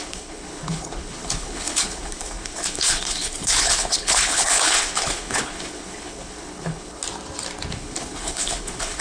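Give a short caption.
Foil wrappers of Leaf Draft football card packs being torn open and crinkled by hand, with the cards inside handled and flicked.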